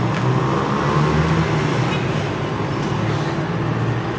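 A steady low mechanical hum, with a few light clicks as a plastic phone case and a paper leaflet are handled.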